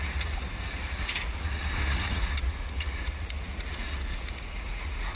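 Wind buffeting the microphone as a low, steady rumble, with scattered light clicks and knocks from climbing up the sailboat mast's metal steps.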